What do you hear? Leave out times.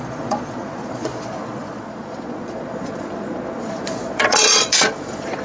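Hand tools handled on a stack of 2x4 boards: faint scrapes and ticks.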